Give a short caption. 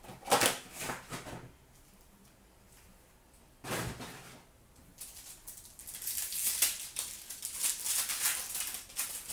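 Upper Deck hockey blaster box being handled and opened: irregular cardboard clicks, taps and short rustles of packs and cards.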